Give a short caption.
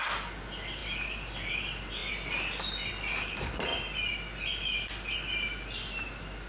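Birds chirping in the background throughout, with a few sharp clicks and knocks of small metal bolts and parts being handled on an outboard's lower unit.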